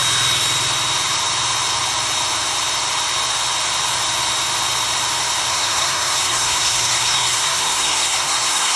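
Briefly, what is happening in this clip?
Power drill with a TCT bit boring into the brass plug of an Ultion 3-star euro cylinder near the shear line, running steadily with a high whine.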